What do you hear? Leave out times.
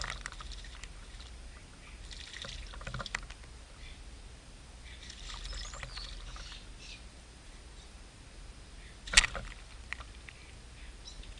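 A bird splashing in a bird bath, in four or five short bursts of splashing water. There is a single sharp tap.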